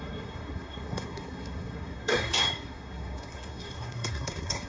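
Wire whisk stirring jam into water in a glass bowl. Two sharp metal-on-glass clinks come about two and a half seconds in, and quick repeated clinking of the whisk against the bowl starts near the end.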